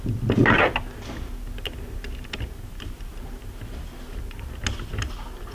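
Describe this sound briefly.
Rescue rope being handled while a barrel knot is tied in it: the rope rustling and sliding through the hands.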